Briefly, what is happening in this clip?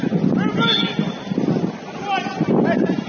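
Footballers' shouts and calls on an open pitch.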